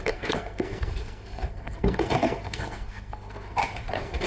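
Cardboard box being opened by hand: irregular scraping, rubbing and knocking of the cardboard as the flaps are worked open.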